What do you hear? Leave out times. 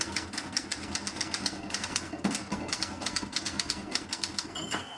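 Fast typing on a 1960 Olympia SG-1 standard manual typewriter: a rapid, continuous clatter of keystrokes with a few short pauses.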